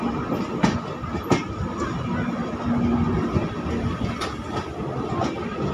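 Indian Railways LHB passenger coaches rolling past at speed: a steady rumble of wheels on rail with occasional sharp clicks.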